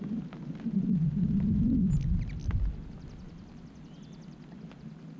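Hummingbird wings humming as the birds hover close at a feeder, the hum swelling and fading and loudest in the first half. A deeper rumble comes about one and a half to two and a half seconds in, with scattered light ticks of rain and a brief high chirp.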